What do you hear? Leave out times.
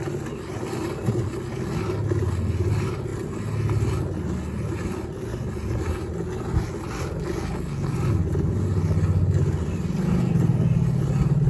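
Hand-milking.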